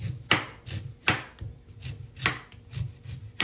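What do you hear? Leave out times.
Chef's knife cutting through a Korean radish onto a wooden cutting board.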